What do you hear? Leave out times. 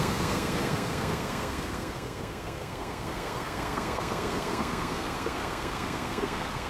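Sea water washing and lapping, with wind buffeting the microphone.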